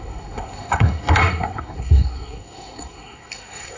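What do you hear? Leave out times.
A wooden cutting board and kitchen knife being handled and set down on a wooden table: a few knocks.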